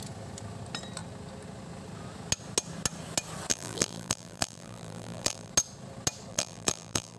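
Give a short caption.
Hammer blows on a steel socket bar held against a truck's front wheel hub cap, knocking the cap loose to reach the wheel bearings.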